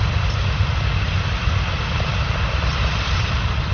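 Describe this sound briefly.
Douglas DC-6's four Pratt & Whitney R-2800 radial piston engines running, propellers turning, as the airliner rolls along the runway.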